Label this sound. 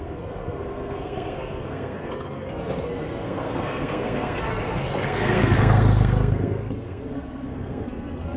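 motorcycle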